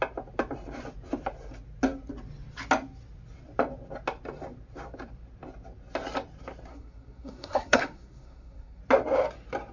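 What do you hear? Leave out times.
Plastic divider inserts being slid into the slots of a plastic organizer caddy: irregular scraping of plastic on plastic with many sharp clicks as panels seat.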